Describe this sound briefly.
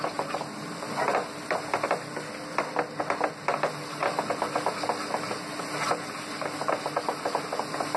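Wooden spatula stirring and scraping thick masala in a frying pan, giving quick, irregular clicks and taps throughout, over a faint steady hum.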